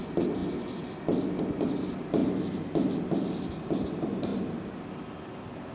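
Handwriting: a series of short writing strokes, about two a second, that stop about four and a half seconds in.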